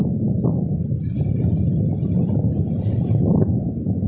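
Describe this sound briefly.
Strong wind buffeting the microphone with a loud, rough low rumble, over choppy sea washing onto the shore.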